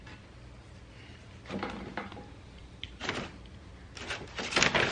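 Paper food trays and a burger wrapper handled and rustled in a few short bursts, the loudest near the end.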